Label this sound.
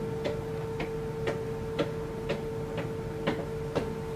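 ticking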